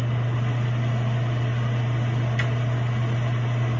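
Steady low hum with an even background hiss, and one faint tick about two and a half seconds in.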